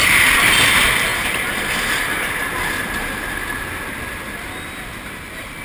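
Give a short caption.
A passing truck strikes the top of a parked FedEx box truck.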